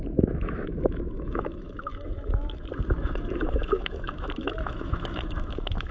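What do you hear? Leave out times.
Underwater sound through a camera's housing: a steady muffled rumble of moving water with many small clicks and crackles and some bubbling.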